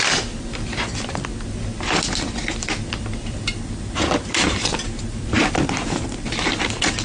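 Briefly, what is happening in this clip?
Irregular clicks, taps and light clattering as the fans and their clips are worked off a Cooler Master V6GT CPU cooler's finned heatsink by hand, with a few louder clacks scattered through.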